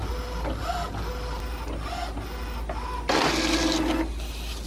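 Desktop printer running as it feeds and prints a page, in repeated mechanical strokes over a steady low hum, louder for about a second starting about three seconds in.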